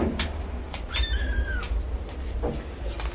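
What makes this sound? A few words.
cat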